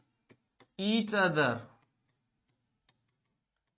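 Several light, sharp ticks of a stylus tapping on a touchscreen whiteboard as words are handwritten on it, followed about a second in by a single drawn-out spoken word lasting about a second.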